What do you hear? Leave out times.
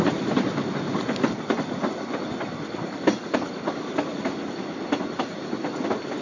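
Narrow-gauge heritage railway carriage running along the track, heard from its window: a steady rumble with repeated clicks as the wheels pass over the rail joints.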